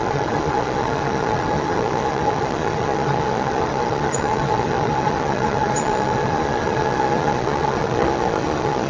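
Large Škoda SRM 125/4000 CNC lathe running without cutting, a steady mechanical hum with a thin whine above it.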